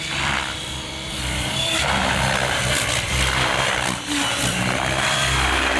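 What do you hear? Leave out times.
Gaui X7 electric RC helicopter in flight at low head speed: the rotor blades and motor whine steadily, the pitch shifting as it manoeuvres.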